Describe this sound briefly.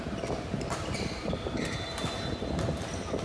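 Badminton play on an indoor court: sharp racket hits on the shuttlecock and footsteps, mixed with short high squeaks of shoes on the court floor.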